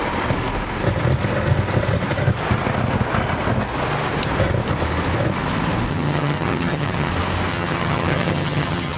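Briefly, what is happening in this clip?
Heavy thunderstorm rain beating steadily on the roof and windscreen of a large 4WD, heard from inside the cabin. It is a dense patter of many small impacts over a continuous low rumble.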